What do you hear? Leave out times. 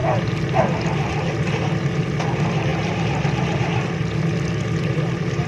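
Heavy diesel engine running steadily, a low even hum with no revving.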